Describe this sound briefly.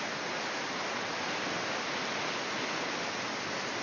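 Steady rushing of a river in flood, its swollen water churning and surging past the bank.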